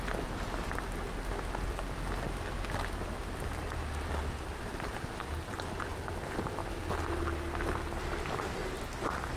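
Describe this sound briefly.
Steady rain falling, with many individual drops clicking sharply close by.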